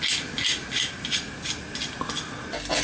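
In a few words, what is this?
cooling metal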